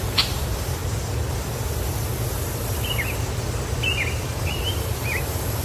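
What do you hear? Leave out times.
Outdoor ambience: small birds chirping now and then over a steady low rumble.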